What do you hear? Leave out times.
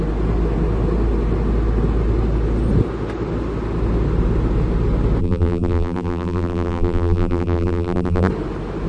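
Isuzu truck driving, heard from inside its cab: a low engine and road rumble that rises and falls in level a few times.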